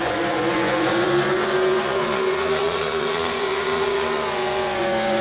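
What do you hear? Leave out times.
Naturally aspirated V8 of a 6,200 lb two-wheel-drive pulling truck.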